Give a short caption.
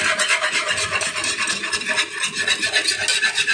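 Wire whisk beating gravy in a metal skillet: a fast, steady scraping rasp of the wires against the pan.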